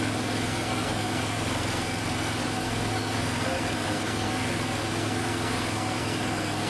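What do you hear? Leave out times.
KTM EXC dirt bike's single-cylinder four-stroke engine idling steadily.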